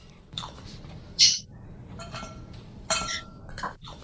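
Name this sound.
cutlery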